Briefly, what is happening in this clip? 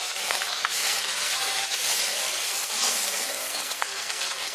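A masala poori deep-frying in oil heated medium-to-high in a kadhai: a steady sizzle with fine crackling.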